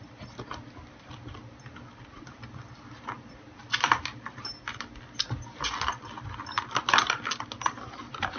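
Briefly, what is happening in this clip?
German Shepherd puppy mouthing and pawing a plastic cat track-ball toy.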